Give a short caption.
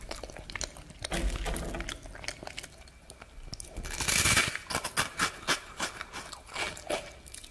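Close-miked eating.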